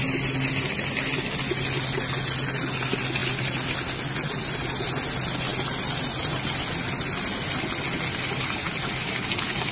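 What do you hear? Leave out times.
Water jets of a floor splash fountain spraying up through metal grates and splashing down onto the wet stone, a steady hiss.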